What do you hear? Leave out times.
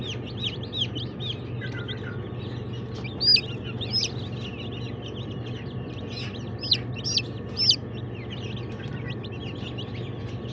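Young chicks peeping.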